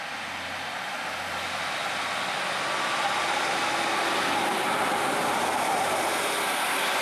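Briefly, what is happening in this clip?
Northern Class 156 diesel multiple unit running along the platform, its diesel engine droning under the rumble of wheels on rail.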